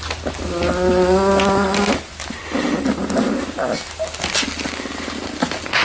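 Newborn puppies whining and grunting as they squirm together: one long, steady whine about a second in, then low grunting. A sharp click near the end.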